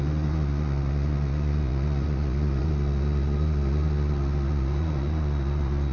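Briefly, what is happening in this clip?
City bus heard from inside the passenger cabin, engine and drivetrain running steadily while cruising at road speed.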